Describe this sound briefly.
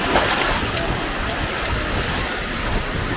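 Small waves washing onto the sand at the shoreline, with wind buffeting the microphone.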